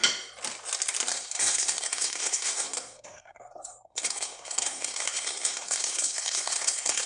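A plastic wrapper crinkling and crackling as it is handled. It goes in two long stretches with a short pause a little over two and a half seconds in.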